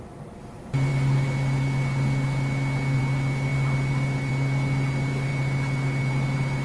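A steady mechanical hum with a rushing noise under it, starting suddenly about a second in and holding at one pitch.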